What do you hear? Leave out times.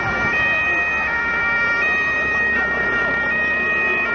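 Several police two-tone sirens sounding at once, each stepping between a high and a low note out of step with the others, over a steady high tone and a general noisy hubbub.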